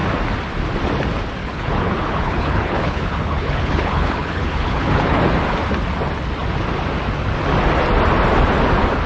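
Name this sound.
ocean waves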